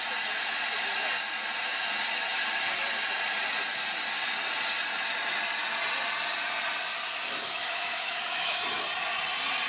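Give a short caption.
LNER A4 Pacific steam locomotive 60009 standing and letting off steam in a loud, steady hiss.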